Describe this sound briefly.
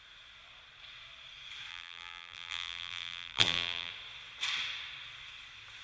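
Ice hockey play heard from behind the rink glass: skates scraping on the ice as the players come toward the goal, and a run of sharp cracks of sticks, puck or bodies against the boards.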